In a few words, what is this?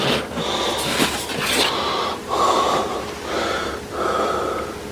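breathing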